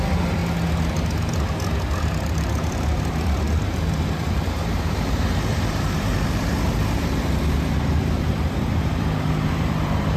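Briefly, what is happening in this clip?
Diesel engines of John Deere farm tractors running as the tractors drive past one after another at low speed, a steady low engine drone.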